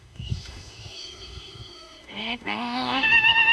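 A man's wordless yell with a wavering, bleat-like quiver. It starts low and breaks into a loud, high-pitched scream for the last second or so.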